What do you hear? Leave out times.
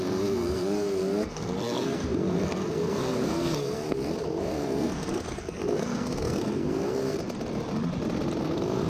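Dirt bike engine heard from on board the bike while racing, its pitch rising and falling constantly with throttle and gear changes.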